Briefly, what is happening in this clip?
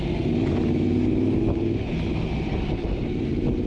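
1988 Honda VFR750F's water-cooled V4 engine running under way, heard from the rider's seat, its pitch holding fairly steady.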